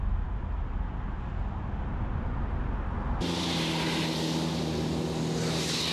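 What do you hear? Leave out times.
Steady road noise of a moving car, tyres and wind, easing off as the car slows for an intersection.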